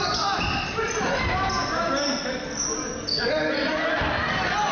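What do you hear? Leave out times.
Basketball bouncing and being dribbled on a gym's hardwood floor, mixed with the shouts of players and spectators, all echoing in a large hall.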